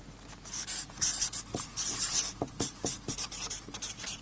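Felt-tip marker writing on flip chart paper: a series of short scratchy strokes with a few light taps of the tip against the pad, strongest about one to three seconds in.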